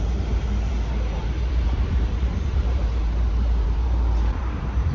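Steady road traffic noise from a busy multi-lane highway, cars and trucks streaming past, with a deep low rumble that eases off near the end.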